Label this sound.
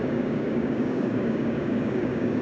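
subway train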